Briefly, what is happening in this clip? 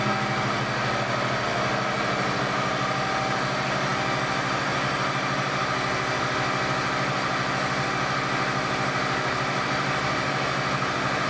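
Kawasaki Vulcan 1700 Nomad's 1,700 cc V-twin idling steadily through its aftermarket exhaust, with an even, unchanging rhythm.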